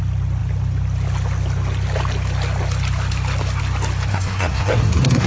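A dog whining and whimpering, louder about four and a half seconds in, over a steady low hum.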